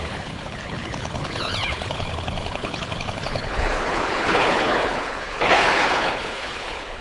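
Killer whale calls: a few high whistles sliding down in pitch and a rapid buzzing pulsed call. Then a rush of water and a loud, breathy blow as a killer whale surfaces and exhales.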